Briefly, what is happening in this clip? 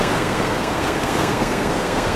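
Ocean surf.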